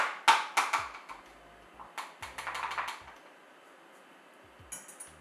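Spoon knocking and clinking against a bowl: a quick run of sharp knocks, then another cluster of taps and scraping about one and a half seconds in, as honey is spooned into a marinade. A short faint rattle near the end.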